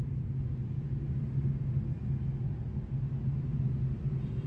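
Steady low rumble with a constant hum.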